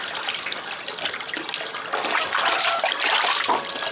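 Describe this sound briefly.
Water splashing and trickling in irregular spurts, with small clicks and slaps in the water.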